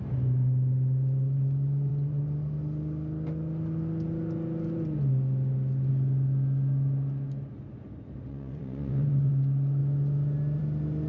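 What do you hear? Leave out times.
GT-R camera car's engine heard from inside the cabin while lapping a race circuit.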